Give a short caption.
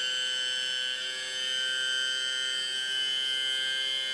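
Electric hydraulic pump of a 1/20 scale metal RC CAT 793D mine truck whining steadily as it drives the two lift cylinders to raise the dump bed.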